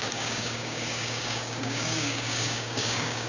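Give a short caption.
Packaging being handled during an unboxing: scattered rustles and knocks over a steady low hum.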